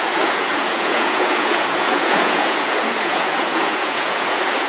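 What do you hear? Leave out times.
Steady, even rushing noise with no separate events, like running water or wind.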